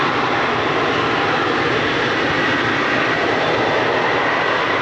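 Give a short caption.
Boeing 777-300ER's GE90-115B turbofan engines running at taxi power as the airliner rolls slowly past at close range: a steady jet rush with a faint high whine.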